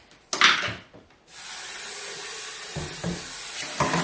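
Blended black-eyed beans poured from a blender jar into a stainless steel pot in a kitchen sink, with a short splash about half a second in. Then a steady hiss of running water and a few soft knocks as a hand works the beans in the pot, washing off the skins loosened in the blender.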